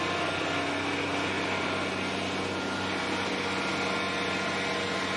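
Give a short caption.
Diesel engine of the concrete truck running steadily at high revs while concrete is discharged.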